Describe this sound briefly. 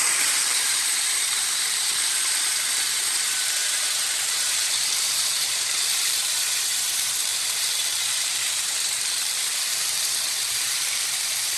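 Angle grinder with a sanding disc starting up and running with a steady high whine and hiss as it sands a wooden vase turning on a lathe.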